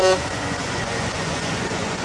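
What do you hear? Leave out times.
Diesel semi-truck tractors driving past one after another on a wet road, with engines running and tyres hissing.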